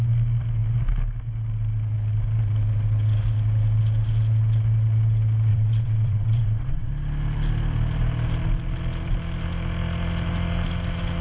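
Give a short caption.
Motorcycle engine running under way.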